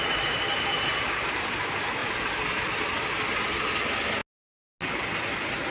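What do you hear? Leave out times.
Diesel truck engines idling and running steadily in a queue at a fuel pump, with a few faint clicks.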